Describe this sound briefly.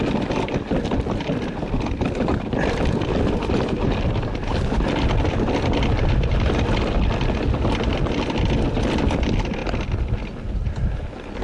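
Electric mountain bike rattling down a rough trail: a continuous clatter of tyres over stones and roots, with chain and frame knocking.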